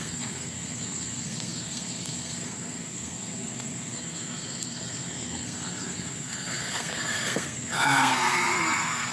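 Steady high-pitched insect drone, with a brief louder rush of noise about seven and a half seconds in.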